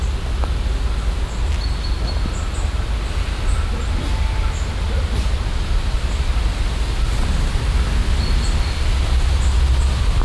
kinzweiler, kinzweiler burg, weg unter bäumen
nachmittags unter birken und weiden auf weg zur burg, leichte winde bewegen die umgebenden blätter, verkehr von der strasse im hintergrund
soundmap nrw: social ambiences, topographic field recordings